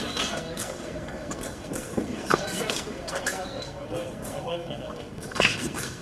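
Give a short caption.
Fencers' feet shuffling and tapping on the fencing strip.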